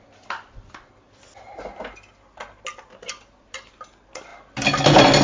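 Plastic serving spoon tapping and scraping against a glass bowl and plastic food containers as chopped fruit salad is spooned out, with scattered light clicks. About four and a half seconds in, a louder clatter lasting about a second as the bowl is tipped and the last fruit is scraped out.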